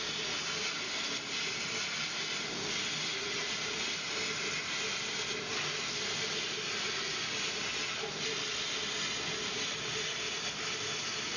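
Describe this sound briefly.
Laser cutting machine running as it cuts sponge sheet: a loud, steady hiss of air-assist air blowing through the cutting head, with a steady hum underneath.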